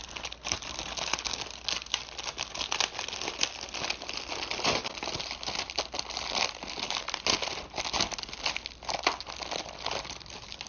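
Plastic cookie package crinkling and crackling continuously as it is handled and opened.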